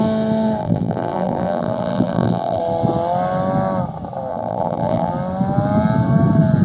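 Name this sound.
boat engine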